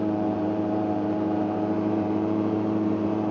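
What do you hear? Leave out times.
CGS Hawk ultralight's engine and propeller running steadily in cruise flight, heard from inside the cockpit: an even hum whose pitch holds constant.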